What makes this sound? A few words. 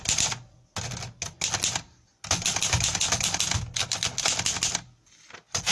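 typewriter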